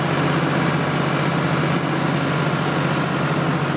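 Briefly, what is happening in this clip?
Ford 3000 tractor engine running steadily under load while pulling a two-furrow plough, heard from the driver's seat.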